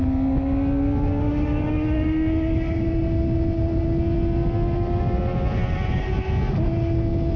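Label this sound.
motorcycle engine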